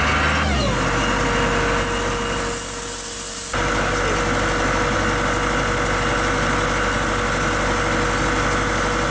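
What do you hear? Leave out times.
Towable air compressor's engine running steadily.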